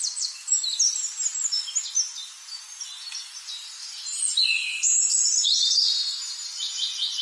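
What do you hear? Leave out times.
A songbird singing in long phrases of rapid high trills and chirps, with short pauses between the phrases.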